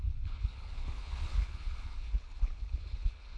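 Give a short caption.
Water rushing down a water slide, rumbling against the camera housing.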